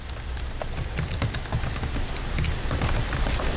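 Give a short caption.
Computer keyboard typing.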